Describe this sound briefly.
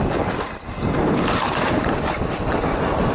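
Wind buffeting the camera's microphone on a mountain bike ride over a dirt singletrack, with tyre rumble and the rattle and knocks of the bike over bumps, and a faint steady whine throughout.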